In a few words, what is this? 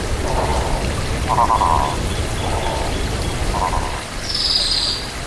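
water and animal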